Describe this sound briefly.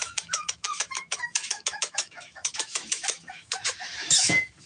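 American bully puppies playing rough.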